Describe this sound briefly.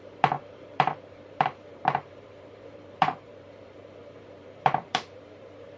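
Small AA/AAA batteries dropped a few centimetres onto a workbench top one after another.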